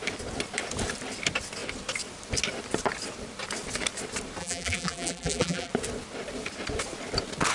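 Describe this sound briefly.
Scattered sharp clicks and metallic clinks of a ratcheting torque wrench and socket as bolts on an open cylinder head are tightened one after another.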